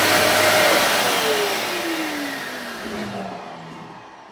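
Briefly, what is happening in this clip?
Vacuum cleaner running steadily, sucking through a core-drill dust shroud sealed against a wall.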